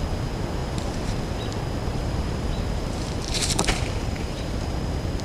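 A red-tailed hawk gives a brief rustle about three seconds in as it shifts and hunches over its prey, with a few faint ticks and a low wind rumble throughout.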